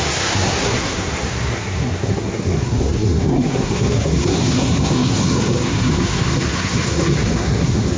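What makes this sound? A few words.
sea surf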